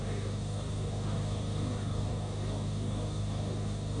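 A steady, low engine hum, running at an unchanging pitch, with people's voices talking faintly over it.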